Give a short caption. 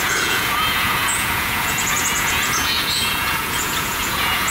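Chickadees calling faintly.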